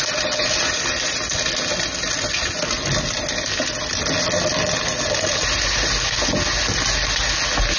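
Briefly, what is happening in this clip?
A whisk clicks against a glass mug as eggs are beaten.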